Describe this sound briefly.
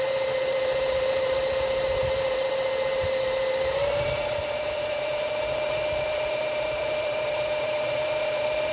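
X20V cordless drill running at speed, turning the shaft of an unloaded wind turbine generator.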